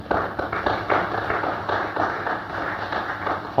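Audience applauding: a burst of clapping that starts suddenly and dies away over about three seconds.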